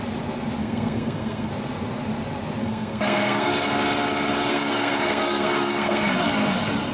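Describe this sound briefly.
Small wood lathe running, with abrasive rubbing against a spinning turned wooden cylinder as it is sanded, over a steady motor hum.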